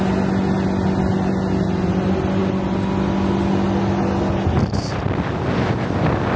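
Side-by-side UTV engine droning steadily at cruising speed, with wind and road noise over the open cab. About five seconds in, the steady engine tone drops away, leaving rougher wind and road noise.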